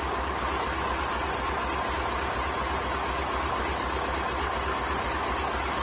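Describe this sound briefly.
Scania LBS141 truck's 14-litre V8 diesel engine idling steadily, an even low pulsing rumble that does not change.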